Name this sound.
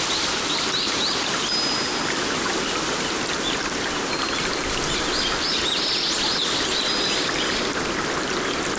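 stream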